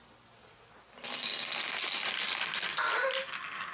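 A handful of painted wooden balls tumbling into a carved wooden bowl about a second in: a quick, dense clatter of wood knocking on wood, with one louder knock near the end, then settling into a quieter rattle as they roll around the bowl.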